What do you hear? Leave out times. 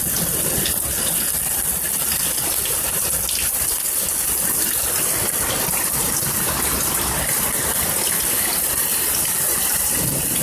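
Heavy storm rain pouring steadily, with water splashing and running off, and now and then a sharper drip close by.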